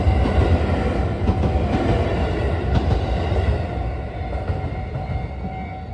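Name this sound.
level crossing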